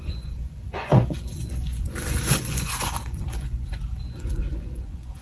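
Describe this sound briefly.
A hand spray bottle of alcohol misting over wet resin.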